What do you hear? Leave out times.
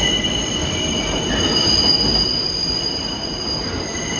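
R142A New York City subway train running.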